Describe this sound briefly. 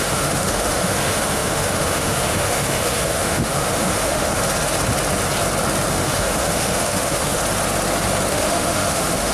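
Medical helicopter running on the ground with its main rotor turning: a steady turbine whine and hiss over a low hum, even throughout.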